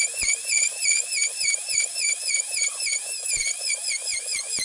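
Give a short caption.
Electric plunge router running at full speed and cutting a long slot in a wooden bed panel.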